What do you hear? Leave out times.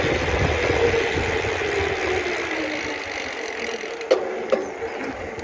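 Wind rushing over the microphone and tyre noise from a mountain bike rolling fast down a paved road.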